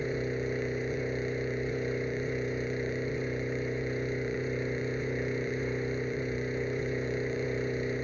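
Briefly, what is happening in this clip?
An engine running steadily at one constant speed.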